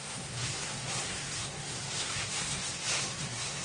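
Plastic-gloved hands kneading and squishing a soft mashed sweet potato and taro dough in a stainless steel pot, in irregular strokes, over a steady low hum.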